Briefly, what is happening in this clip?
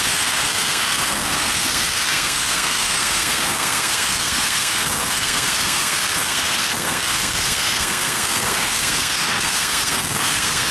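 Steady, loud hiss from a fiber laser tube cutting machine, the kind made by its assist gas and extraction blowing during cutting. It stays even throughout, with a few brief dips.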